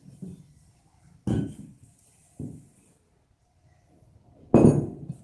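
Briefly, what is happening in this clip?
Metal parts and tools clanking and knocking: a few light knocks.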